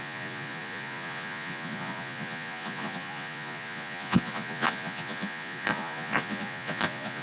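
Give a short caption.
Computer keyboard being typed on in irregular keystrokes.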